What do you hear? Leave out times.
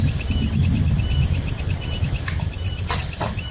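Tropical forest insect chorus.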